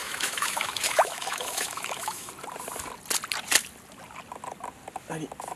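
A hooked mirror carp splashing and thrashing at the surface close to the bank as it is drawn over the landing net: irregular splashes, with two sharper ones a little past three seconds in.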